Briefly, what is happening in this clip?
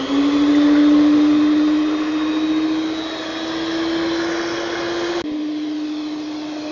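Electric stand mixer running at top speed, its beaters whipping eggs to a foam.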